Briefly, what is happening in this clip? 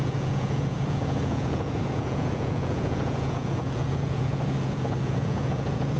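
Small helicopter in flight, heard from inside the cabin: a loud, steady drone of engine and rotor with a strong low hum that holds the same pitch throughout.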